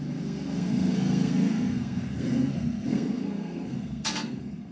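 Low rumble of a motor vehicle engine that swells about a second in and then eases off, with a brief scraping noise about four seconds in.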